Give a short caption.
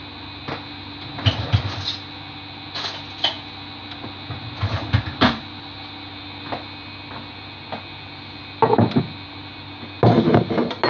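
Irregular clinks, knocks and clatters of a glass jam jar, its lid and cutlery being handled on a kitchen bench.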